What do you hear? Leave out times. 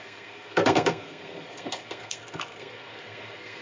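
A Suntour bicycle crankset clattering and knocking against a bathtub as it is scrubbed and handled.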